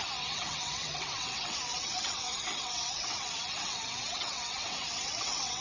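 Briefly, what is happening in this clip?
Airless paint sprayer running at full pressure.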